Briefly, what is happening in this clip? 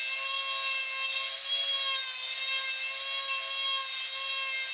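Handheld rotary tool running with a steady high-pitched whine as its small bit carves into a piece of wood. The pitch sags briefly a few times as the bit is pressed into the wood.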